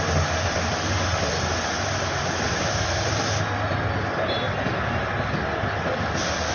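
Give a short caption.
Compressed-air hiss of a gravity-feed spray gun spraying paint, running steadily over a constant low hum.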